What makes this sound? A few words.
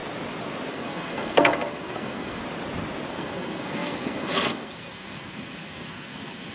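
hand saw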